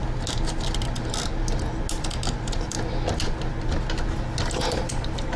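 Irregular small clicks and taps of plastic toy parts as a third-party MP-10 Optimus Prime transforming figure is handled and its arm and cab pieces are moved by hand.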